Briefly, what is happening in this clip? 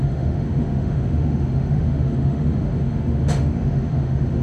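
A steady low hum, with a dozen or so faint, scattered clicks, drips and clinks of glass from a glass beaker of water and a pipette.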